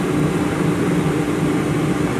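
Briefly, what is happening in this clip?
Steady mechanical hum with a low drone that does not change: the Kitamura CNC milling machine idling, not cutting, with the blade held on its fixture.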